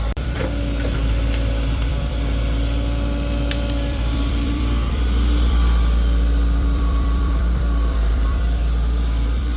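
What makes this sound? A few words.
excavator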